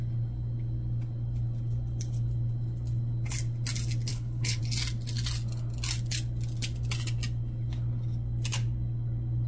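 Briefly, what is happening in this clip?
Football trading cards from old packs being peeled apart and flicked through by hand.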